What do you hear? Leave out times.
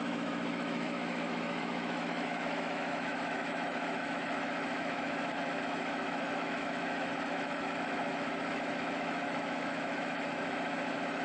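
U43102 belt-driven piston air compressor, powered by a 3 kW electric motor, running steadily under load as it pumps up its receiver tank, the pressure climbing to about 5 bar.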